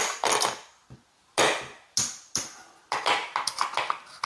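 Casino chips clacking together as they are picked up, shuffled and stacked by hand: a run of sharp, bright clicks, some in quick pairs, a few in a quicker flurry past the middle.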